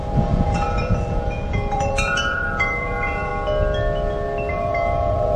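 Wind chimes ringing, several tones struck at irregular moments and ringing on, with a busier cluster of strikes about one and a half seconds in.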